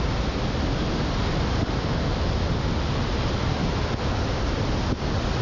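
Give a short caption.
Wind and road noise on the microphone of a camera mounted outside a moving car: a steady rushing hiss with a heavy low rumble.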